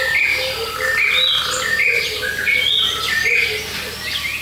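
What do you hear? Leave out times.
Birds chirping.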